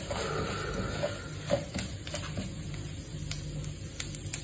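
Mustard seeds popping in hot coconut oil with urad dal and dried red chillies in a non-stick wok: scattered sharp ticks over a faint sizzle, more of them in the second half, as the tempering fries.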